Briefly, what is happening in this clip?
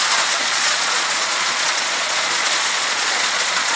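Heavy rain mixed with hail pelting wet paved ground: a steady, dense hiss of countless impacts.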